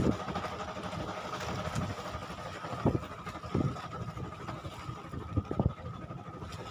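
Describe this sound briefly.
Small boat engine running steadily at idle.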